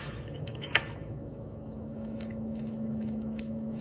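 A utensil clicking and tapping against a small container of jelly: a few sharp clicks in the first second, the loudest at the very start, then fainter light ticks near the end, over a low steady hum.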